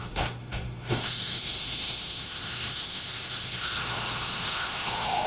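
Kitchen tap running water into a stainless steel pot, a steady hiss starting about a second in, its tone shifting lower toward the end as water gathers in the pot, filling the bottom of a double boiler.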